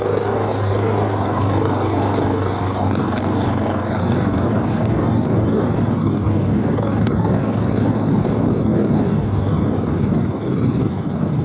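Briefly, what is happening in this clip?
Stels 800D ATV engine running steadily under way, with a dense rush of riding noise over it.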